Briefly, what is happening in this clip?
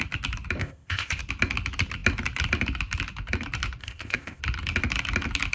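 Fast, continuous typing on a Zepsody Rehouse60 stacked-acrylic 60% mechanical keyboard fitted with Iceberg switches and Akko clear ASA keycaps: a dense stream of keystroke clacks with only a few brief pauses.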